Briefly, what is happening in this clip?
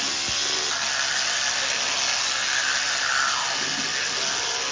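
Electric toothbrush running in the mouth during brushing: a steady motor hum under a scrubbing noise, starting suddenly.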